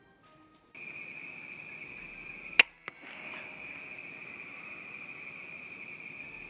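Steady chirring of crickets at night, with one sharp crack of a .177 air rifle shot about three seconds in, followed at once by a fainter click.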